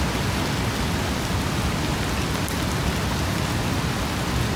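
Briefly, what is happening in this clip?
Rain falling steadily, an even hiss, with a couple of single drop taps.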